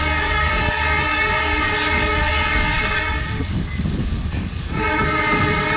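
EMD diesel locomotive's air horn sounding a long blast. It breaks off about three and a half seconds in and sounds again about five seconds in, over the steady rumble of the train's wheels on the track.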